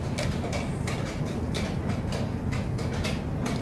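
Light, uneven ticking clicks, about three a second, over a steady low room hum.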